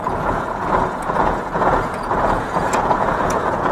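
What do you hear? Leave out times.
MTZ tractor engine idling steadily while a PTO shaft and hydraulic hoses are coupled to a bale wrapper.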